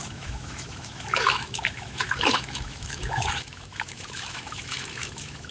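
Shallow muddy water in a flooded rice paddy splashing and trickling as bare feet and hands work in it, with a few short splashes about one and a half, two and a half and three and a half seconds in.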